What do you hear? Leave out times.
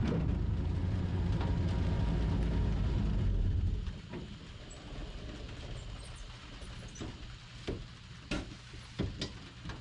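Engine of a four-wheel-drive tow vehicle running under light load as it moves a jeep on a tow bar, with a few sharp knocks along the way.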